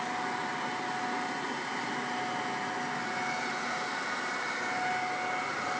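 Electric air blower running steadily with a constant whine, like the inflator used for a walk-in plastic ball.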